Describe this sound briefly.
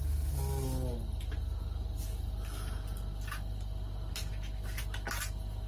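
Scattered small clicks and snips as wire is cut from the branches of an English oak bonsai, over a steady low hum.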